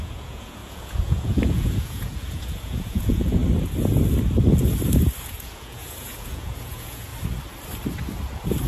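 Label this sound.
wind noise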